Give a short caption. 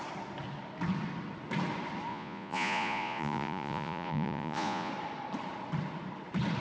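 A handball rally.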